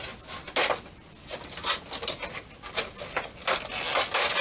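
Cardboard Funko Pop box being opened by hand: scattered rustles and scrapes of the flaps and packaging, with a sharper scrape a little under a second in and a busier run of rustling near the end.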